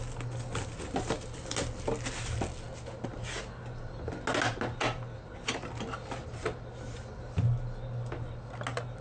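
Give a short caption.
Plastic shrink-wrap and cardboard of a trading card hobby box being torn open and handled.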